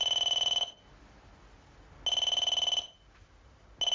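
A telephone ringing: two rings of under a second each, about two seconds apart, with a third starting right at the end.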